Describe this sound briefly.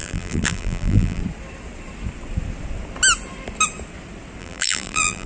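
A toddler's squeaker shoes squeaking with the child's steps: about eight short, high squeaks, each rising and falling in pitch, spaced irregularly as the child walks slowly.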